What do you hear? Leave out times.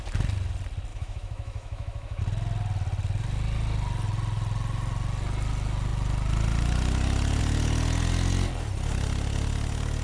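Honda CB200X single-cylinder engine and exhaust while riding.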